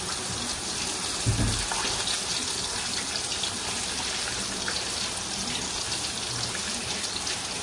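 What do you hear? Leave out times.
Catfish frying in a skillet of hot oil: a steady high sizzle.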